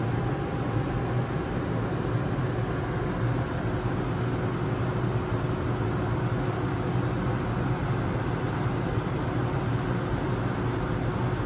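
Steady cabin noise of a Cirrus SF50 Vision Jet in flight: its single Williams FJ33 turbofan and the airflow over the airframe make an even rushing hum with a low drone underneath.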